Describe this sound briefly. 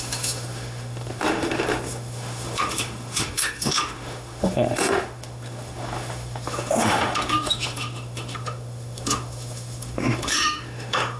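Metal clinking, clicking and scraping as a flathead screwdriver and hands work the pad clips and old brake pads out of a Lexus IS300's front brake caliper bracket. Irregular sharp clicks, with a few short scrapes.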